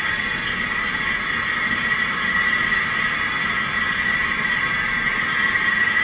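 Steady hissing noise with no distinct events, from dashcam road footage played on a screen and re-recorded.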